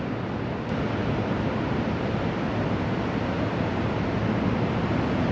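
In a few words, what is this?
ocean surf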